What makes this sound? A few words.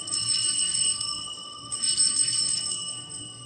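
altar bell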